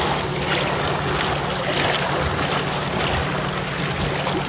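Steady riverbank ambience: water lapping and light wind, with a faint steady low hum and a few small clicks.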